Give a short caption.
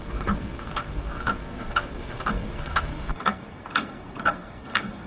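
3D-printed plastic mechanical clock ticking steadily.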